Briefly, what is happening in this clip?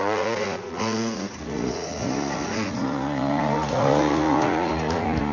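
Enduro dirt bike engines revving hard, the pitch rising and falling with throttle and gear changes as two bikes pass in turn.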